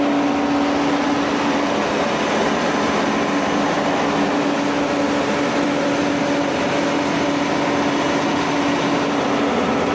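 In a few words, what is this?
diesel generator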